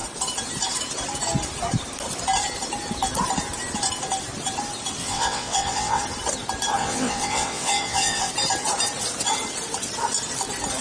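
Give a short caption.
Sheep grazing close by: a steady run of small crisp clicks of grass being torn and chewed, over the ongoing clinking of sheep bells.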